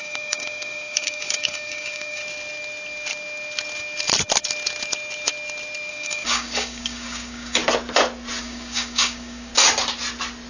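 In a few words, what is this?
metal lathe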